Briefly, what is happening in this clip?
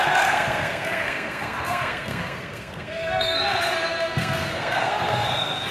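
Indoor volleyball rally: the ball struck and thumping on the court amid players' shouts and calls, with several short high squeaks, all echoing in a large gym.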